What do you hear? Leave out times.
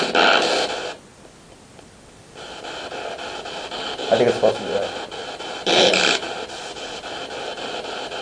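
Ghost-hunting spirit box sweeping radio stations, playing a steady hiss of static through a small external speaker, broken a few times by brief snatches of voice.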